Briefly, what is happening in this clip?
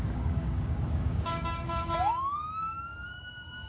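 A parade emergency vehicle's siren. It winds up to a steady high pitch, holds it.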